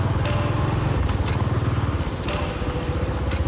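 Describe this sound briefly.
Small motorcycle engine running steadily as it rides through shallow floodwater on a flooded street.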